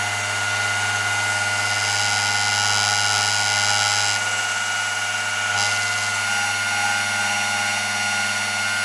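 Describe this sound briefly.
Rollback tow truck's hydraulic winch system running as a car is let down the tilted bed on its cable.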